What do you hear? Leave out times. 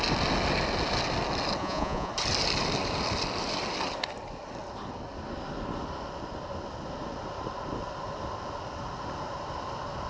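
Wind rushing over the microphone and longboard wheels rolling on asphalt at speed downhill, a steady noise.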